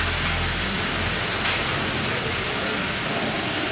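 Chopped onions and spice pastes sizzling steadily in ghee in a frying pan.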